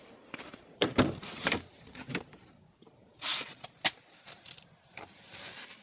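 A car door opening and a person climbing into the seat: a few clicks and knocks, the loudest about a second in, short rustles, and a sharp click about four seconds in.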